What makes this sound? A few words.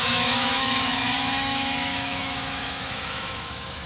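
drone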